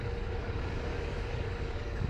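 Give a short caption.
KTM 390 Duke's single-cylinder engine idling steadily, a low rumble.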